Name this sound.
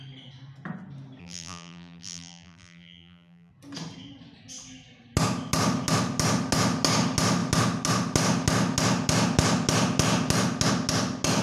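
hammer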